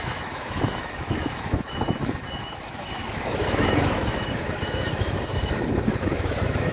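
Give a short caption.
Motorbike being ridden over a rough track: steady engine and road rumble.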